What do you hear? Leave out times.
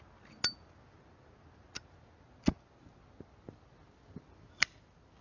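Sparse sharp clicks and light clinks, about half a dozen spread irregularly, two of them with a short metallic ring.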